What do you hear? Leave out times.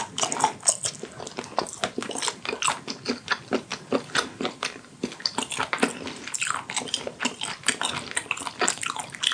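Close-miked mouth sounds of a person chewing blanched octopus: a continuous run of small clicks and smacks.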